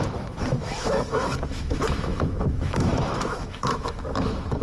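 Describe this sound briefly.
Citroën C4 rear door trim panel being pried off with a plastic trim tool: irregular clicks, knocks and thuds as the panel's plastic retaining clips pop loose and the panel is handled.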